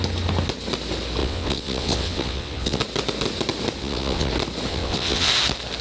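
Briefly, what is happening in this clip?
Aerial fireworks display: a continuous, rapid barrage of shell bursts and crackling with no break.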